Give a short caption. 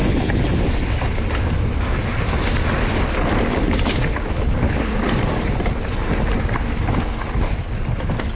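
Wind buffeting the microphone of a camera on a mountain bike in motion: a loud, steady rumble.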